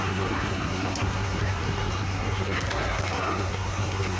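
A vehicle engine idling with a steady low hum, with faint voices in the background about three seconds in.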